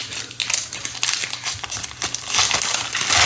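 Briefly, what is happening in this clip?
Foil wrapper of a Panini Mosaic basketball hobby pack crinkling and tearing as it is ripped open by hand. After a few faint taps.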